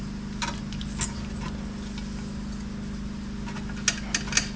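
A few light clicks and taps as hands work on the transmission and bell housing, several in quick succession near the end, over a steady low hum.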